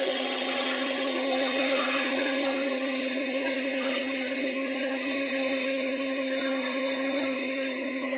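Steady machinery hum: a constant low tone with a higher overtone over an even hiss, unchanging throughout.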